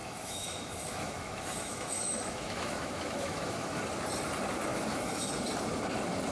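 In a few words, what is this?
tram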